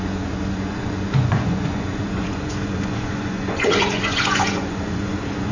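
Water poured from a steel tumbler into a large metal pot of chicken korma, splashing for about a second, some three and a half seconds in. A soft knock comes earlier, about a second in, over a faint steady hum.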